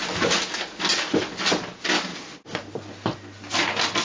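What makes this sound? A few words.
paper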